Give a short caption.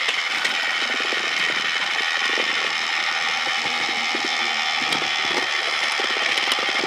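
Small electric motor of a battery-powered toy train whirring steadily at close range.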